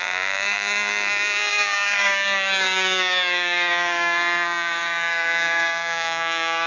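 Glow-fuel engine of a radio-controlled model airplane running in flight, a buzzing whine that swells to its loudest about two to three seconds in while its pitch slides steadily down, then eases off as the plane passes.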